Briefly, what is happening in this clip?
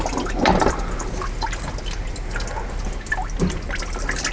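Engine coolant dripping and trickling into a drain pan as the thermostat hose is worked loose, mixed with small scrapes and clicks of a screwdriver prying at the plastic hose elbow.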